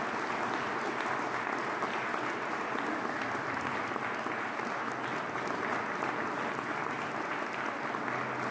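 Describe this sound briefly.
Audience applauding steadily: dense, even clapping.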